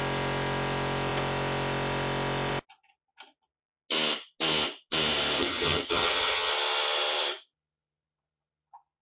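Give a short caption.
A couple of clicks.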